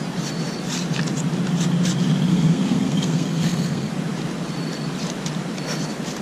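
Dry twisted bark cord rustling and crackling as it is threaded and pulled tight while weaving a sandal, with a sharp click just after the start. Short high chirps repeat faintly in the background.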